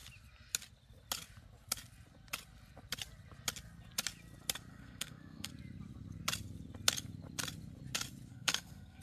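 Short-handled hoe chopping into soft soil in a steady rhythm, just under two strokes a second, as the ground between young corn plants is weeded and loosened.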